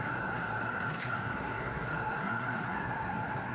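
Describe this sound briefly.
Steady hum of refrigeration compressors and fans running.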